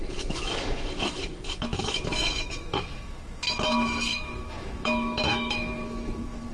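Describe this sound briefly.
Steel bar clinking against the top fitting of an engine oil centrifuge as it is fitted. Light clicks and taps come first.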